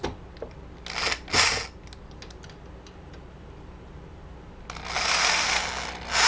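Corded electric drill run in short bursts against the projector's metal lamp housing, with small clicks and knocks between. The longest run comes about four and a half seconds in, followed by two brief ones.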